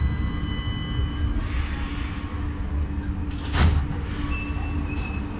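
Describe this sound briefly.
KVB B80D light-rail car rumbling to a halt.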